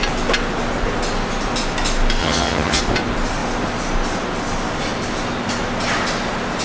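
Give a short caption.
Working restaurant kitchen background: a steady hum of machinery such as ventilation, with frequent sharp clinks and clatter of utensils and dishes.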